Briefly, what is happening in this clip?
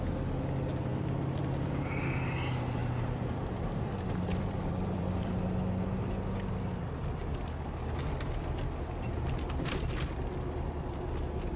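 Cabin sound of a 1984 Cadillac Eldorado Biarritz convertible under way: engine hum and road noise.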